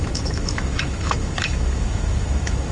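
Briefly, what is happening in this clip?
Small, sharp plastic clicks and taps, about a dozen scattered through.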